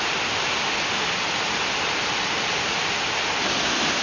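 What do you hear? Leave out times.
A 73-foot limestone waterfall running at full flow after heavy rain: a loud, dense, steady rush of falling water.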